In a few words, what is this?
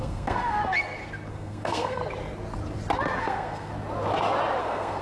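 tennis rally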